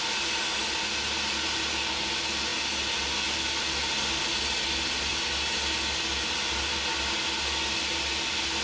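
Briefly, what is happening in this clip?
Steam hissing steadily from a steam tram motor.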